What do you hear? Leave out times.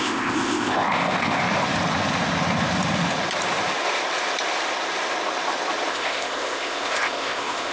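Road and wind noise from driving a snow-covered highway in a blizzard.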